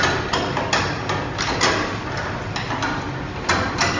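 A few irregular, sharp light clicks and taps of metal at a letter-bending machine, over a steady low hum.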